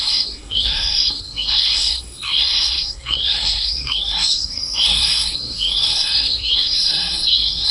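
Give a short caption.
Chinese hwamei nestlings begging for food.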